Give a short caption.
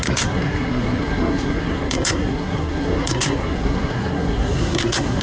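Steady low rumble of a vehicle heard from inside its cabin, broken by six sharp double clicks at irregular intervals.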